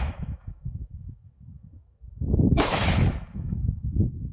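AR-15 rifle firing two single shots, one right at the start and a second about three seconds later, each a sharp crack with a short fading tail.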